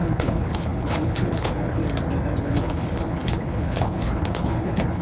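Packing tape crackling and clicking as it is handled and pressed onto fabric, in irregular sharp crackles.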